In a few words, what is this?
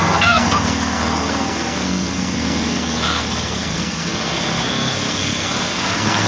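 film score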